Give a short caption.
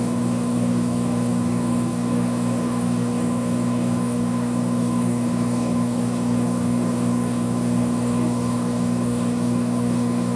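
Steady low electrical hum with a cluster of fainter steady tones above it, unchanging throughout, with a few faint ticks scattered through it.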